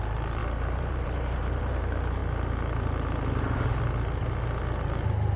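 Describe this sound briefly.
Honda Beat single-cylinder scooter engine running under way, heard from the rider's seat over a steady low rumble, its pitch rising and falling with the throttle.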